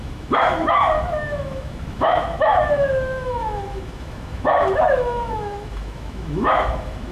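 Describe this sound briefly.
A dog left alone by its owners barking and howling.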